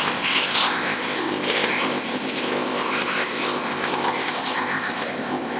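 Engines of a pack of three-wheeler ATVs racing on a dirt track, several engines revving and overlapping at once.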